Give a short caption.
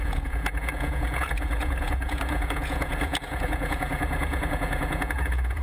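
Motorcycle engine running while riding, with wind noise on the microphone.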